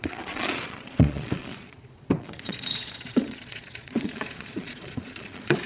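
Dry cat kibble poured from a plastic storage container into a food bowl: a rattling patter with scattered sharp clicks and knocks of kibble and container, the loudest about a second and two seconds in.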